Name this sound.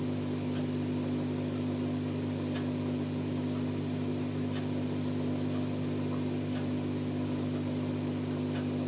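hum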